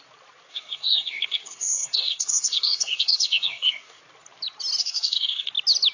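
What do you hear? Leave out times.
European robin singing.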